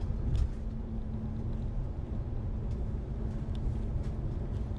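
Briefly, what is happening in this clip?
Inside a moving double-decker bus.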